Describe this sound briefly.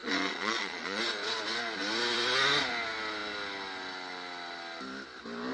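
Yamaha dirt bike engine under way, revving up in several bursts of throttle and dropping in pitch each time the throttle is closed.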